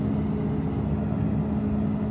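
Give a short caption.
Self-propelled grape harvester running as it works along a vine row: a steady machine drone with a constant hum.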